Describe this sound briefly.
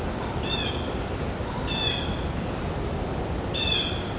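An animal calling.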